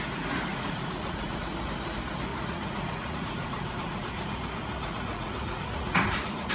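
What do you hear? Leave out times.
Home-built magnet crankshaft machine, driven by a 12 V electric motor and turning 24 V scooter motors as generators, running with a steady mechanical hum and whir.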